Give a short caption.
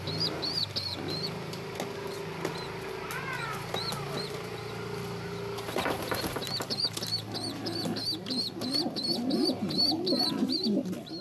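Domestic pigeon squab begging from the adult pigeon in the nest box: rapid, regular high-pitched peeps with wing fluttering.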